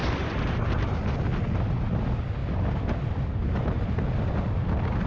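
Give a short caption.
Loud, steady wind rumble buffeting the microphone of a camera on a bicycle descending a highway at speed.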